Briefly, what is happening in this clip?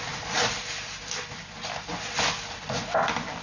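Heavy canvas bag being unzipped and handled: a series of short rasps and fabric rustles.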